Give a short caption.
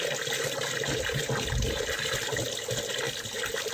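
Spring water running from the pipe spout of a stone mountain fountain and splashing into its stone trough as a steady rush.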